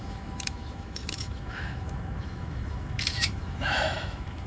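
Smartphone camera shutter clicking: several short, sharp clicks, two of them close together in the second half, over a steady low rumble. A brief louder noise comes near the end.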